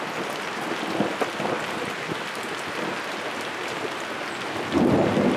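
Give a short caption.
Steady heavy rain falling.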